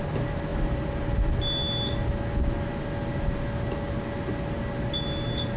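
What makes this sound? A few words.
welder beeper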